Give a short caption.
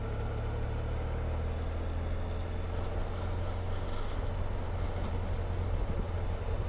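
Honda VFR1200X Crosstourer's V4 engine and exhaust running steadily while riding along a lane, with a heavy low rumble and road noise from the rear tyre.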